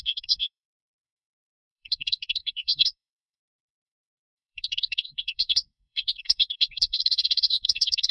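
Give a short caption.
European goldfinch singing.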